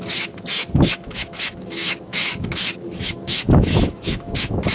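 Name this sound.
scraping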